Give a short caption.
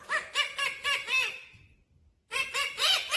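Indian ringneck parakeet chattering in high, speech-like squeaky phrases with laugh-like calls, in several runs broken by short pauses.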